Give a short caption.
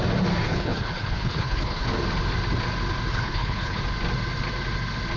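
Steady engine and road rumble heard from inside a moving vehicle's cabin, with a faint steady whine above it.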